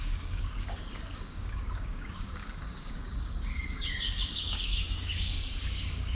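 Songbirds singing over a low, steady background rumble, with a short call near the start and a quick, rapid run of high notes about three to five seconds in.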